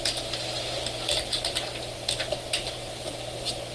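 Computer keyboard typing: a dozen or so scattered keystrokes in short runs, over a steady low hum.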